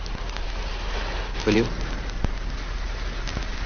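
Steady hiss and hum scattered with crackling clicks, the worn soundtrack of an old film, under a man's short line of dialogue.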